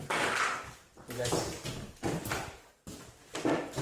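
Excited voices and unclear exclamations, with a loud noisy burst about a third of a second in and scattered knocks and scuffs from people moving over a debris-strewn floor.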